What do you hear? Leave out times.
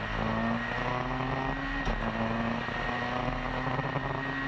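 In-car sound of a Citroën C2 R2 Max rally car's 1.6-litre four-cylinder engine at full throttle.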